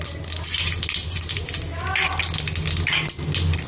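Mustard seeds spluttering in hot oil and ghee with chana and urad dal in an aluminium pressure cooker: rapid, irregular pops and crackles over a low steady hum.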